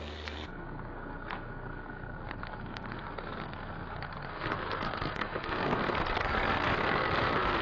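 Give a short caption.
Bissell upright vacuum cleaner running while its floor head crunches through a pile of crinkly metallic foil pieces and plastic beads on carpet, a dense crackling over the motor.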